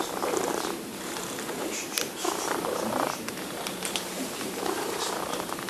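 Domestic cat purring close to the microphone, the purr swelling and fading in waves about every two and a half seconds, with a few faint clicks.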